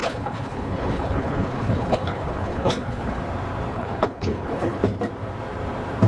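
Metal parts of an automatic transmission clanking and knocking as they are handled: the clutch drum assembly is drawn out of the transmission case and set down on the bench, a scattered series of sharp knocks over steady workshop noise.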